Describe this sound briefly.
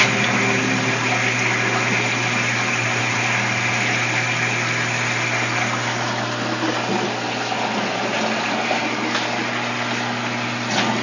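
Aquarium sponge filters bubbling steadily, air lifting water up their uplift tubes, over a steady low hum.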